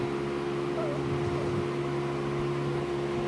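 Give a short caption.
Steady hum of a running household machine, with several low, constant tones.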